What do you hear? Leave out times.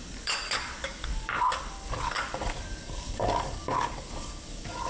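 Wooden spoon stirring and scraping minced garlic, butter and dry seasoning around a nonstick frying pan in a run of short, irregular strokes, with the butter and garlic frying underneath.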